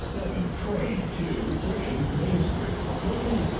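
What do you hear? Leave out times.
R188 subway train pulling into an elevated station.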